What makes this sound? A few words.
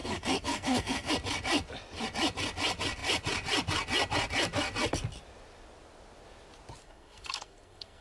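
hand saw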